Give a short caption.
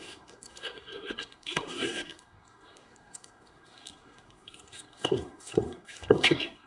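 Knife and fork cutting through a crusty roast steak on a clay plate.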